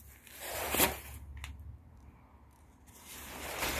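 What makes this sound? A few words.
puffer jacket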